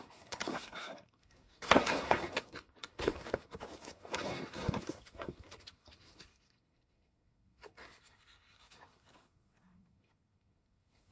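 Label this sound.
plastic bag and paper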